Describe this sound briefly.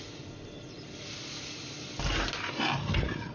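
Metal spoon stirring in a stainless steel saucepan of hot water, scraping and clinking against the pan.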